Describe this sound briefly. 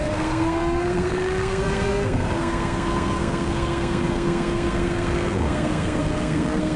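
BMW S1000 sport bike's inline-four engine running at road speed.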